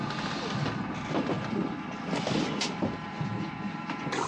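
1967 de Havilland Beaver floatplane's Pratt & Whitney R-985 radial engine idling steadily. Occasional knocks and one sharp click come from the mooring line and boat hook being handled on the float. The sound changes abruptly near the end.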